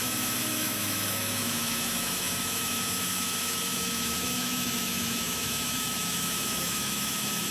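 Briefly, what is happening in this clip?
Electric drill spinning a small wire cup brush against a rusty steel blade, scouring off rust: a steady high motor whine over a rough scratching hiss.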